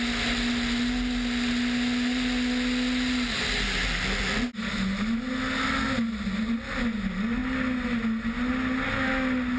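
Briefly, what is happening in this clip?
Ford Fiesta S2000 rally car's 2.0-litre four-cylinder engine running at high revs, held at a nearly steady pitch for long stretches over a rush of wind and tyres on a snow-covered road.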